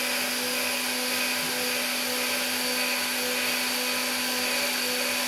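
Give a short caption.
CNC milling machine spindle running at steady high speed while a thread-milling cutter works in a hole in an aluminium block. A constant motor whine with a faint even pulsing.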